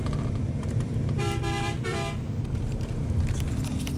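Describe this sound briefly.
Motor vehicle's engine and road noise rumbling steadily while driving.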